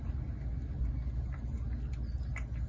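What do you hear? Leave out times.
Cat eating wet chicken pâté from a plate: many quick, small clicks of chewing and licking over a low steady rumble.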